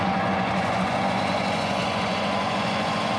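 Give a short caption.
A diesel locomotive passing.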